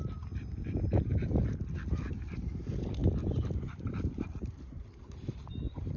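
American Bully dogs moving about, with irregular low thumps and shuffling.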